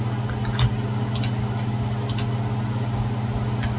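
Four faint, scattered clicks from a computer mouse and keyboard over a steady low hum.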